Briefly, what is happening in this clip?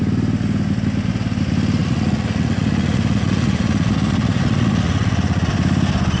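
American Landmaster Trail Wagon UTV engine running steadily as the vehicle drives along, pulling a log on a cargo carrier.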